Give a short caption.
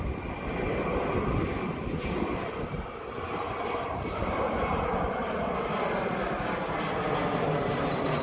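Boeing 737-300 freighter's twin CFM56-3 turbofans at takeoff power, climbing out and passing overhead.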